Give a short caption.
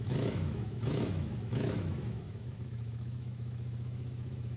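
Homemade 250cc L-twin engine, built from scooter engines, running through an open aftermarket exhaust.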